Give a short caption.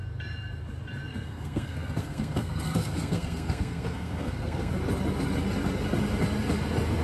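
MBTA commuter train departing.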